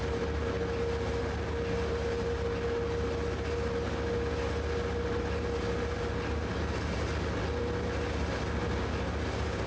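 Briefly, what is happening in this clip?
Steady running noise heard from inside the cab of a diesel commuter locomotive moving along the line. A low engine drone and the rumble of wheels on rail run under one steady, high-pitched whine, with no horn or sharp event.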